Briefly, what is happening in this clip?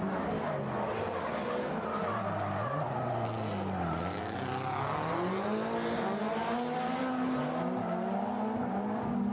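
Several drift cars sliding through a corner together, their engines revving up and down at different pitches over one another, with tyres skidding.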